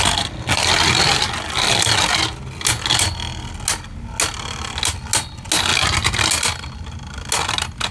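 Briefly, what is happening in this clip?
Two Beyblade Burst QuadDrive spinning tops battling in a plastic stadium: a loud scraping whir of their tips on the floor with rapid clacks as they collide.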